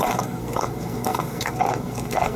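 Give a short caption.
Close-miked chewing of sliced horned turban sea snail meat.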